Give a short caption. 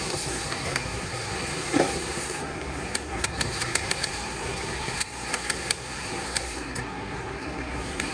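A steady motor-like drone with many small metallic clicks and scrapes over it, from hand-tool work on a steel centre shutter lock case.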